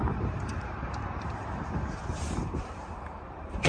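A car hood slammed shut once, loud and sharp, near the end, over a steady low rumble.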